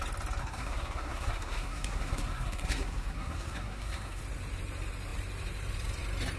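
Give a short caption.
Eicher 551 tractor's three-cylinder diesel engine running steadily at low speed, a continuous low chugging hum.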